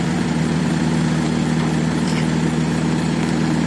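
Helisport CH-7 Kompress ultralight helicopter running steadily on the ground before take-off, an even engine-and-rotor hum with no change in pitch or level.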